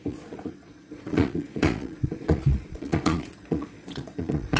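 Wooden spatula stirring and pressing a stiff banku dough in a metal saucepan: irregular knocks of the spatula against the pan over the soft, heavy thuds of the dough as it is worked. The dough has grown very hard.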